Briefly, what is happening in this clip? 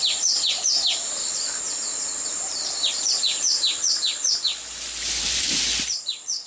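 Bird chirping.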